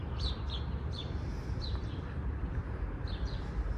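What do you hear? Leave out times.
Small birds chirping.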